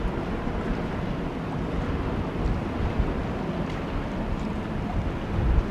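Wind buffeting the microphone, a gusting low rumble, over the wash of choppy river water. The gusts pick up a little near the end.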